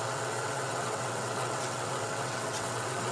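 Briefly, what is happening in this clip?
Metal clicks and clinks as a drill chuck is taken out of a milling machine spindle and a tool is fitted, over a low hum.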